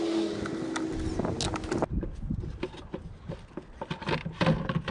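A steady whine with a slowly falling pitch and some hiss stops abruptly about two seconds in. After it, the plastic air box of a Nissan Versa Note's intake gives a string of clicks and knocks as it is worked loose and lifted out of the engine bay.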